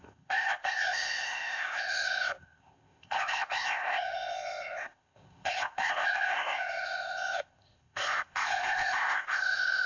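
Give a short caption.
Roosters crowing, one crow after another.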